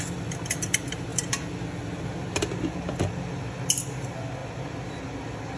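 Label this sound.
dish clinking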